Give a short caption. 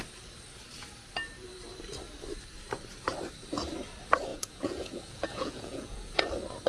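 Wooden spoon stirring a pot of ewedu (jute-leaf soup) with okra, knocking and scraping against the aluminium pot's sides in irregular clicks.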